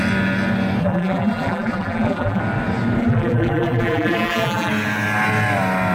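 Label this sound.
outboard motor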